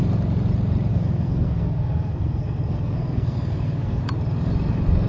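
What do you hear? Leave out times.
Hummel Bird ultralight's small piston engine and propeller running at low taxi power.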